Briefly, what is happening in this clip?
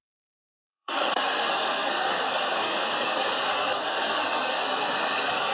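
Steady, loud rushing roar of an aircraft in flight, jet engine and airflow noise picked up aboard the camera aircraft.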